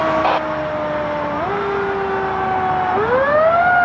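Fire engine siren wailing, its pitch slowly falling, nudged up about one and a half seconds in, then climbing steeply to a higher pitch about three seconds in before it begins to fall again.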